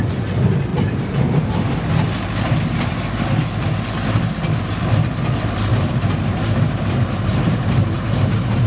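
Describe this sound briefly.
Ursus C-360 tractor's four-cylinder diesel engine running steadily under load, driving a Sipma Z224 small square baler, with the baler's pickup and plunger clattering as it takes in and presses straw.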